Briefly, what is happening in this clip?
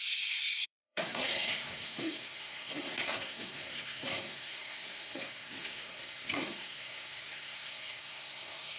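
Vegetables sizzling in a hot metal wok while a spatula stirs them, clicking and scraping against the pan.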